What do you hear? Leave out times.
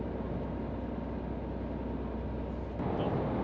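Steady in-cab noise of a Hino tractor-trailer cruising on an expressway: diesel engine hum with tyre and road noise.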